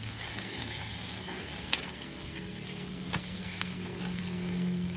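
Atlantic mackerel fillets sizzling on the wire grate of a butane tabletop grill, with a sharp metal clink about two seconds in and a few lighter clicks as a metal spatula is worked under the fish to flip it. A low steady hum runs underneath.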